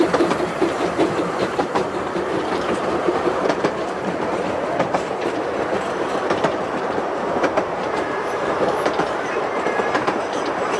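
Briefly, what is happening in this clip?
Miniature 15-inch-gauge steam train passing.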